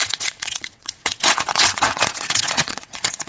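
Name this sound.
card pack wrapper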